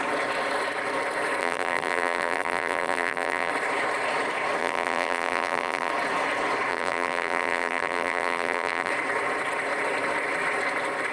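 Large audience of delegates applauding steadily in a big conference hall: a long, even round of clapping.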